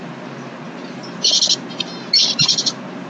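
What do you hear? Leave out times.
A small bird chirping.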